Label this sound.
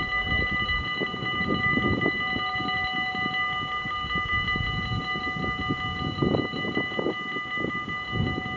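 level crossing bell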